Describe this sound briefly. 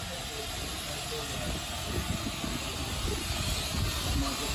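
A 15-inch gauge steam locomotive hissing steam while standing at the platform.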